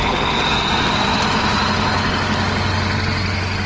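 School bus engine running as the bus drives away, fading steadily, with a faint high whine that rises slightly.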